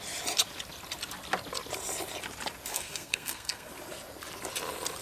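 People eating noodle soup: irregular slurping and chewing, with small clicks of chopsticks against ceramic bowls and the metal pot.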